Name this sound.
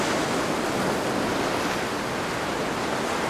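ocean waves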